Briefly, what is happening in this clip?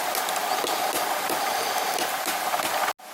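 Magellanic woodpecker pecking at a dead trunk.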